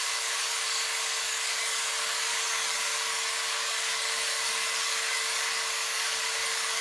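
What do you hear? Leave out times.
Hydraulic pump running steadily, feeding oil through the hose to a hydraulic cylinder whose ram is extending under test.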